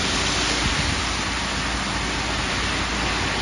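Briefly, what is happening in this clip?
Schwing Stetter truck mixer discharging concrete down a pipe chute: a steady rushing noise of wet concrete pouring, over the low, steady hum of the truck's engine turning the drum.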